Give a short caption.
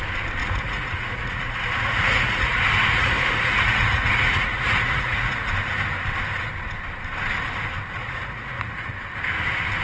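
Wind rushing over the microphone of a camera mounted on a moving bicycle, with the low rumble of tyres rolling over cracked asphalt; the rush swells louder a couple of times.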